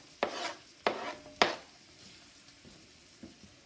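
Sliced onion going into hot oil in a non-stick wok: four quick sizzling bursts in the first two seconds as the pieces hit the oil, then a faint sizzle.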